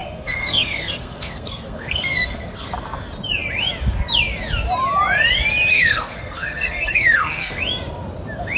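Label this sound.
animal calls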